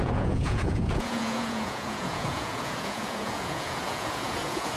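Typhoon-force wind buffeting the microphone in loud gusts. About a second in, it changes abruptly to a steadier hiss of wind-driven heavy rain.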